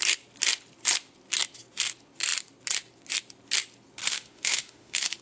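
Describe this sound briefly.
Hand-twisted pepper mill grinding black pepper.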